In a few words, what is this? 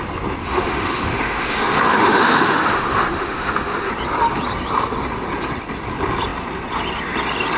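RC car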